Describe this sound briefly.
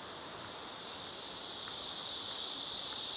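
Cicadas calling in chorus: a loud, steady, high buzzing hiss.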